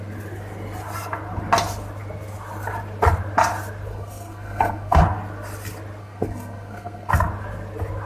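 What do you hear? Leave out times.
Pizza dough being kneaded by hand in a stainless steel bowl: quiet, irregular knocks and thumps of the dough and hands against the metal, with rubbing and squishing between them.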